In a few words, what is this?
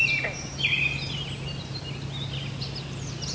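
bird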